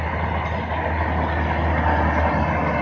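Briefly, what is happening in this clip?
AC double-decker express train hauled by a WAP-5 electric locomotive running past, a steady low rumble of the coaches on the track.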